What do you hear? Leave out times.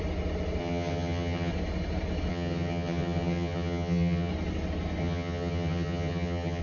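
A 2017 Alexander Dennis Enviro 200 MMC single-decker bus's diesel engine and running noise, heard from inside the passenger saloon as a steady low drone, with a few brief changes in engine pitch.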